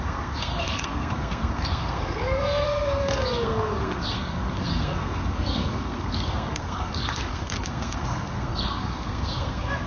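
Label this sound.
cat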